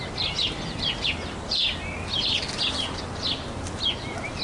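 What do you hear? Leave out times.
Small birds chirping over and over in short high notes.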